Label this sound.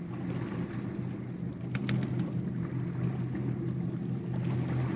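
engine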